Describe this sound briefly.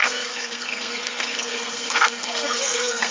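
Metal F-style bar clamps being set and tightened on a glued walnut frame: about six sharp, irregular clicks and knocks over a faint steady hum.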